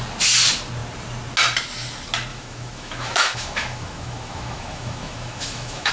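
Sword blade swishing and sliding back into its scabbard, with a few sharp clacks, the loudest about three seconds in as the sword is sheathed. More brief swishes and rustles near the end as the hand goes back to the hilt, over a faint steady low hum.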